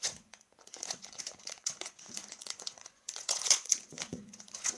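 Clear plastic wrap on a new speed cube crinkling and crackling as it is picked at and peeled off by hand, in a string of irregular crackles that is loudest about three and a half seconds in.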